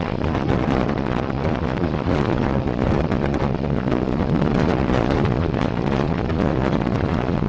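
Loud, steady rush of wind buffeting a microphone held out of the window of a fast-moving passenger train, mixed with the train's running noise on the track.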